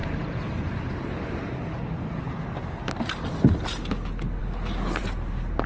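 Someone climbing into a pickup truck's cab: scattered clicks and rustling, then the door shutting with a sharp thump about three and a half seconds in, after which a steady low hum fills the closed cab.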